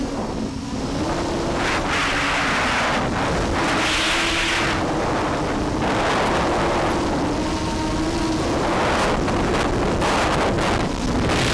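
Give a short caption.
FPV racing quadcopter's electric motors and propellers whining in flight, recorded on the onboard camera with wind noise on its microphone.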